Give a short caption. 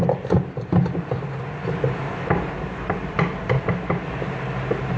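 Irregular metal clicks and knocks of a long screwdriver working the bolts of a washing machine's gearbox pulley, over a steady low hum.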